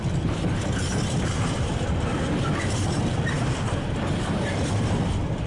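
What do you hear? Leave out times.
Loaded container wagons of a freight train rolling past close by: a steady rumble of steel wheels on rail, with sharp clicks as the wheels cross rail joints.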